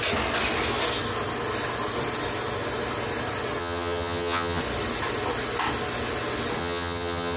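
Hot water running from a tap into a sink, a steady hiss, with a few light knocks about half a second in and again around four and a half and five and a half seconds in as the sticky kit pouch is rinsed out.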